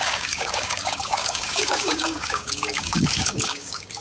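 A hand swishes a toy motorbike through a bucket of muddy water. The water splashes and sloshes, with trickling and dripping.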